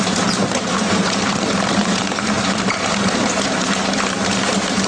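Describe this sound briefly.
Kwell GL600 double-shaft shredder tearing up cardboard cartons: a steady hum from the drive under a dense crackle of shearing, ripping cardboard.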